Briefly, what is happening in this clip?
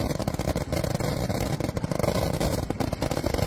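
A dense, unbroken barrage of firecracker explosions from Kerala festival fireworks (vedikkettu), with dyna crackers going off so fast that the blasts run together into one continuous din.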